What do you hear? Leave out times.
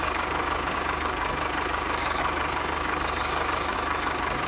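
Motor of a miniature model tractor running steadily at an even pitch, with a steady whine over a low, even pulsing.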